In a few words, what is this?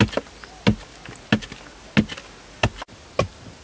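digging tool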